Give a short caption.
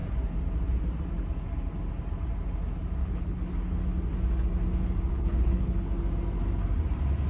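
Interior sound of a Volvo B8RLE single-deck bus under way: the rear-mounted six-cylinder diesel engine running with road and drivetrain noise.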